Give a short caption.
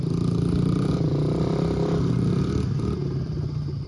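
Two small youth dirt bikes' engines running, their pitch rising and falling as the riders throttle up and ease off.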